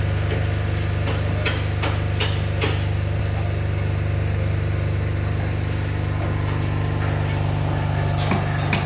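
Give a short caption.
Construction-site noise: scattered hammer blows and sharp knocks at uneven intervals over a steady low engine drone.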